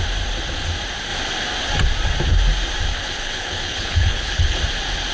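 Steady rush of whitewater rapids, with irregular low thumps and one sharp knock about one and a half seconds in.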